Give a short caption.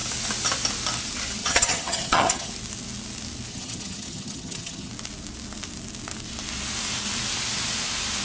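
Egg fried rice sizzling on a steel teppanyaki griddle while metal spatulas scrape, chop and toss it against the plate.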